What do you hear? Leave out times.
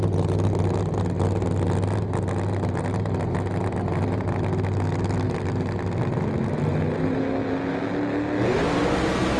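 Supercharged V8 engine of a Funny Car drag racer, loud throughout.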